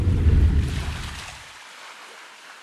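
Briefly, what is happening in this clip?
Ocean surf.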